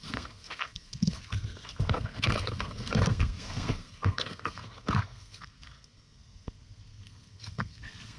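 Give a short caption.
Handling noise: irregular clicks, knocks and rustles as a plastic compartment case of heat-shrink tubing is set down on the carpeted floor and its lid opened.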